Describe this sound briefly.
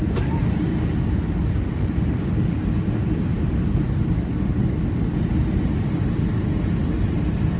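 Steady low rumble of engine and airflow noise inside a Boeing 757-200's cabin, heard from a window seat over the wing as the jet descends on approach.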